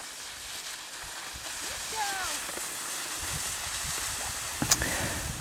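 Cross-country skis sliding through classic tracks on packed snow, a steady hiss that swells as the skier comes closer. About one and a half seconds in there is a short, high, falling voice call, and a sharp click comes about four and a half seconds in.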